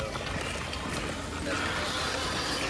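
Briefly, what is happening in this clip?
Six-wheeled RC scale rock crawler's electric motor and gears whining as it creeps over rock.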